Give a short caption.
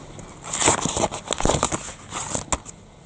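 A homemade paper sticker being peeled off a plastic-film-covered notebook page: irregular crinkling and crackling of plastic and paper.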